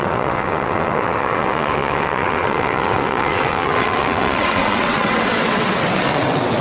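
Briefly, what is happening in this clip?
Twin-engine Airbus A320-family jet airliner on final approach, its jet engines passing low overhead.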